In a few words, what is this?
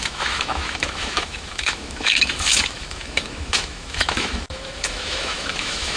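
banana stalk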